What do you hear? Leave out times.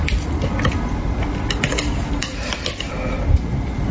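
Close-miked eating of spicy braised fish: slurping and chewing with many irregular sharp clicks of chopsticks and mouth, over a steady low hum.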